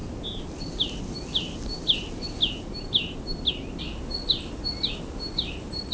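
A small bird calling over and over, about two short down-slurred notes a second, over a low steady background noise.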